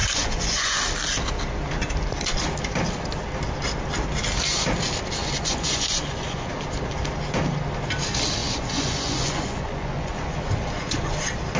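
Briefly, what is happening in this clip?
Irregular scraping and rubbing of hand work on the pump's parts.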